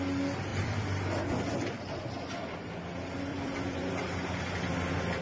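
Diesel engine of a Doosan crawler excavator running steadily with a low hum while the arm lifts and swings the bucket. The hum drops a little about one and a half seconds in.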